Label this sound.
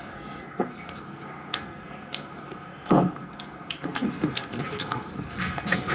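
glass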